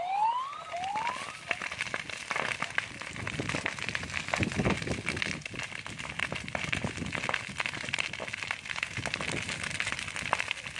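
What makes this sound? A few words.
fire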